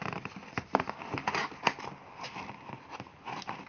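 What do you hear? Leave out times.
Hands handling and opening a cardboard product box: scattered taps and scrapes of cardboard, with denser rustling and scraping as the flaps and lid are worked loose.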